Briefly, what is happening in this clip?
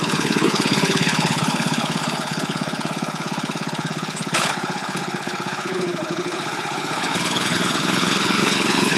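Small engine of a ride-on mini car running as it drives, its rapid even beat swelling louder and easing off as it goes.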